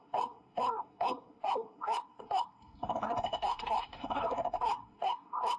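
Recorded wetland bird calls: sharp calls repeated about two and a half times a second, each a click with a short note that rises and falls, and a denser run of overlapping calls in the middle.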